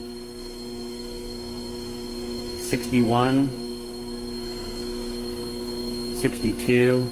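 Henderson powered case trimmer's electric motor running steadily on its high speed setting: a steady, fairly quiet hum with several fixed tones. A man's voice cuts in briefly twice, reading out meter numbers.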